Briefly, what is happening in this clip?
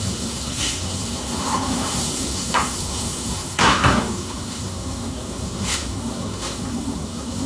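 Julienned onions and sweet peppers sizzling steadily in butter in a frying pan, with a utensil knocking and scraping against the pan now and then.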